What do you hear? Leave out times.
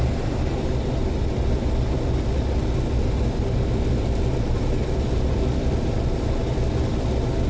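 Steady low drone of a semi truck's diesel engine and tyres rolling on a snow-packed highway, heard from inside the cab at cruising speed.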